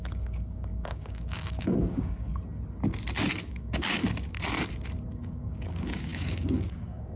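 Wooden stick breaking into a brittle, foam-like crust of burnt, hardened sugar, crunching in several separate bursts. The loudest crunch comes about one and a half seconds in, and the crunching stops about a second before the end.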